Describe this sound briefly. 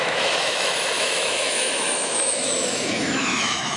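Twin ATJ-170 model jet turbines of a giant-scale RC MiG-25 running close by: a dense jet roar with a high thin whine that falls steadily in pitch.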